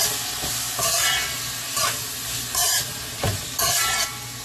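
Metal spoon stirring and scraping sliced peppers, onion and tomato sautéing in a metal pot, with a stroke about once a second over a steady sizzle.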